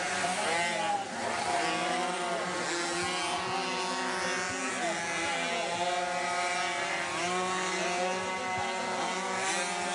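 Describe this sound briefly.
Several minimoto pocket bikes' small two-stroke engines racing together, their overlapping revs rising and falling as the riders accelerate and brake through the corners.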